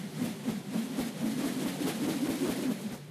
Rope spin L4
spinning larger rope, medium duration